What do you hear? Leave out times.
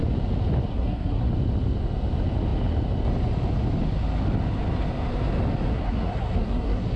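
BMW F700GS parallel-twin engine running under way, its pitch drifting gently up and down through the bends, mixed with wind rushing past the rider.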